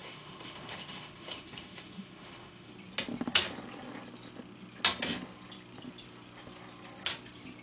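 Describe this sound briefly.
A cat at a stainless steel bowl, making sharp, scattered clicks and clinks against the metal with wet, water-like sounds.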